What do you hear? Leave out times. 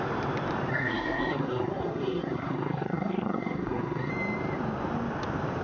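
Steady city traffic noise of scooters, motorbikes and cars, heard from a moving vehicle.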